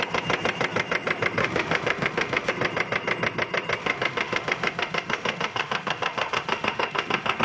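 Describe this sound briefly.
DAKIOU JTCQ-D roll punching machine running at speed (rated 380 strokes a minute), its die punching cup-fan blanks from a printed paper roll.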